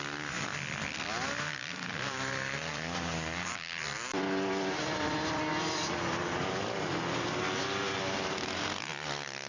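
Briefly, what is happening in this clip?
Motocross bike engines revving hard, their pitch climbing and dropping over and over as the bikes race past and accelerate out of corners.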